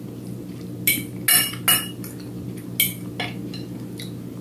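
A fork clinking against a plate, about five short clinks over a couple of seconds, the loudest about one and a half seconds in.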